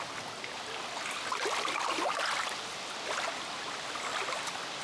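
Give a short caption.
Water splashing and lapping around a swimming beagle paddling through a lake's shallows.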